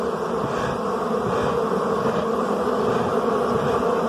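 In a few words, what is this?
honeybees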